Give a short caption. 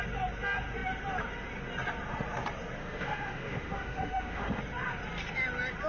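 Idling school bus and road traffic at an intersection with people shouting, and a few sharp knocks.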